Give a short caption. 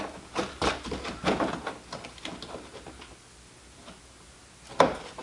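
Hands working plastic under-tray and fender-liner pieces and their clips under a car's front bumper: irregular clicks, taps and rattles.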